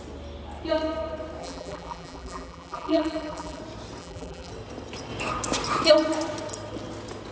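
A woman's voice calling the command "heel" three times, a few seconds apart, to a bulldog walking on a leash, with faint clicks and clinks in between.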